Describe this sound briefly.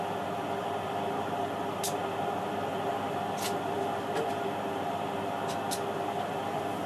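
Steady background hum from a washing machine running at full spin.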